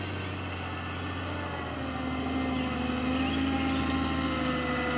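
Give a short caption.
Heavy diesel engines of a Tata dump truck and a JCB backhoe loader running. The engine note rises steadily.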